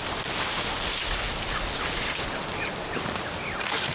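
Dry dead sticks cracking and snapping with brushy rustling as branches are broken and gathered for firewood: a few sharp cracks, the loudest burst about four seconds in.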